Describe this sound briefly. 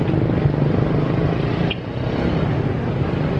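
Street traffic dominated by small motorcycles and scooters running and passing.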